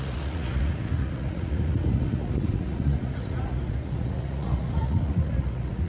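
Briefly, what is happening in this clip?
Street traffic: motor vehicle engines running and passing as a constant low rumble, with people's voices in the background.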